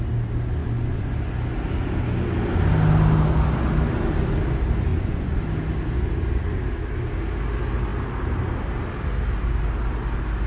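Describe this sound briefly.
Street traffic rumbling steadily.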